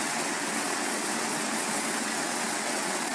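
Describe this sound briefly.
Water cascading over a small stepped rock waterfall.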